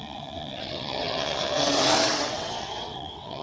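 Small quadcopter drone flying past close to the microphone: its propeller whine and rush swell up, peak just past the middle and fade away.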